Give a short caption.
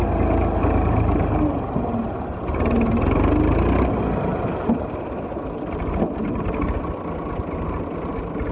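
Farm tractor's diesel engine running as the tractor is driven along a dirt track, its note rising and falling several times with the throttle.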